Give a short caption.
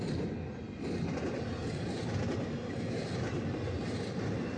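Double-stack intermodal well cars of a freight train rolling past close by.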